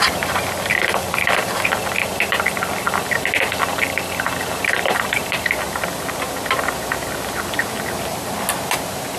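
Virginia opossum eating cat food: irregular crisp crunches and clicks of chewing, coming in clusters, with a quieter stretch about seven seconds in.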